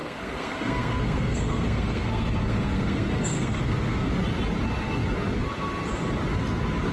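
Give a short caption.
Electric commuter trains (KRL EMUs) running: a steady low rumble of motors and wheels on rail.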